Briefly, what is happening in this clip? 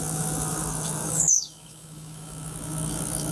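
Small liquid-circulation pump and ultrasonic cleaner running, with a steady low hum under a high hiss.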